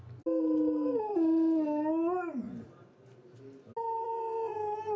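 Alaskan Malamute howling: two long howls. The first lasts about two seconds, wavers in pitch and slides down at the end. The second starts about four seconds in, holds steady and then falls away steeply.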